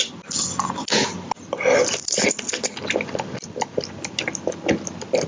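Close-miked wet mouth sounds: a rapid, uneven run of lip smacks and tongue clicks, with a loud breathy rush right at the start.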